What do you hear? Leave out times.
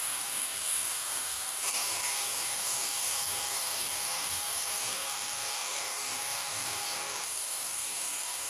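Handheld angle grinder with an abrasive disc grinding the steel of a railroad-rail anvil.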